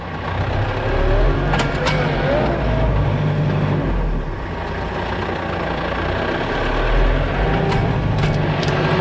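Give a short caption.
Kioti RX7320 tractor's diesel engine running under load as it pulls a chisel plow through the ground.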